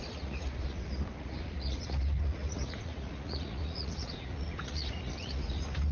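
Small birds chirping on and off over a low outdoor background hiss, with a couple of low rumbles about two seconds in and near the end.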